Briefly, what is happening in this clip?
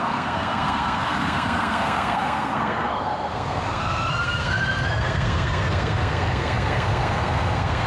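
Airbus A330 twin jet engines spooling up for takeoff.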